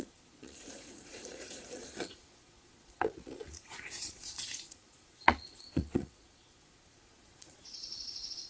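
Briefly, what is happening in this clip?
Water poured from a plastic jug in a few short splashing pours, amid scattered clicks and knocks of plastic bottles being handled.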